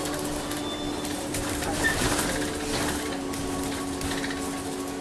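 Steady cabin noise inside a moving vehicle on a highway, a constant hum with a droning tone running under it.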